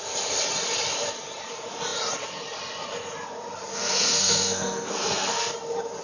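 Compass Warp 360 electric RC helicopter in flight: a steady motor and rotor whine, with the rotor blades' whoosh swelling and fading about four times as it manoeuvres.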